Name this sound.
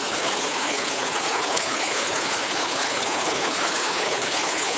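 waterfall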